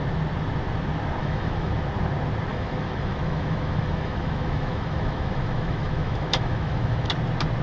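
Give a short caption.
Steady low rumble inside an Airbus A320's cockpit as the airliner rolls along the runway after landing.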